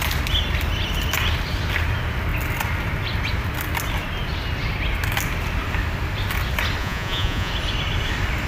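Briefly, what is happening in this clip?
Crows cawing repeatedly with some lighter bird chirps over a steady low rumble.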